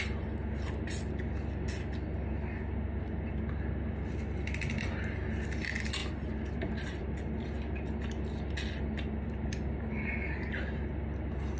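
Raw sugarcane being bitten, torn and chewed: scattered crunching, fibrous crackles, the sharpest just after the start and a few more around the middle, over a steady low hum.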